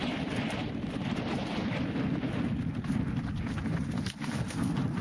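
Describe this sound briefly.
Heavy wind buffeting on the microphone of a camera moving fast down a rocky dirt trail, with a steady rattle of knocks and clatter from the rough ground.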